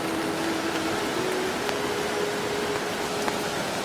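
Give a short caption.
Stream water rushing steadily through the weir opening where the Toplitzbach flows out of the lake, a dense, even rush.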